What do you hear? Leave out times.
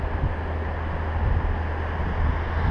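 Wind buffeting the microphone in a loud, uneven rumble, with the wash of surf breaking on the rocky shore beneath it.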